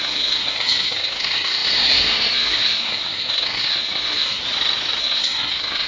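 Heavy diesel engine of the lifting equipment running steadily, growing a little louder for about a second around two seconds in, with a steady high hiss over it.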